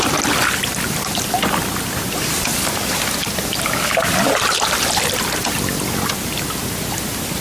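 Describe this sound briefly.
Canoe paddle strokes in calm water.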